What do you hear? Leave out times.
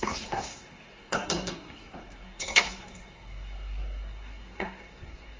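Wooden spatula stirring milky liquid in a stainless steel pot.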